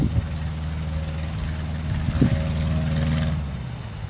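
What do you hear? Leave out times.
A Baby Ace light aircraft's piston engine running steadily at idle.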